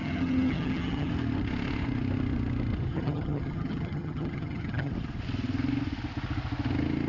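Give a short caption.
Quad (ATV) engine running under throttle while being ridden.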